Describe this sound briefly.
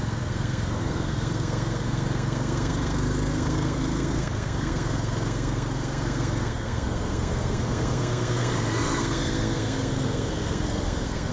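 Royal Enfield Classic 350's single-cylinder engine running steadily while the motorcycle cruises, heard from the rider's seat.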